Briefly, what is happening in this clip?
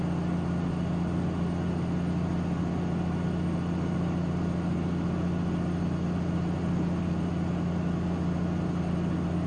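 Caterpillar 3406E inline-six diesel in a Kenworth pulling hard up a steep grade, heard from inside the cab as a steady, loud, low engine drone.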